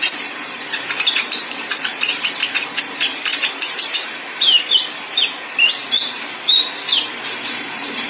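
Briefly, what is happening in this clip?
Konin (kolibri ninja) sunbird calling.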